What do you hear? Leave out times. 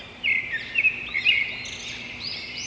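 Birdsong: several birds chirping throughout.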